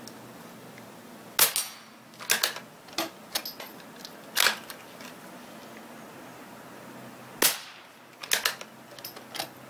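Marlin Model 122 single-shot bolt-action .22 rifle firing low-powered CB rounds: three sharp shots about three seconds apart, with smaller clicks and knocks between them. The ammunition is old and, to the shooter, a little inconsistent.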